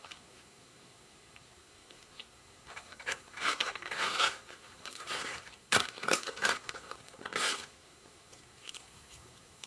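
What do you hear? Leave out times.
Close-miked chewing in a small room.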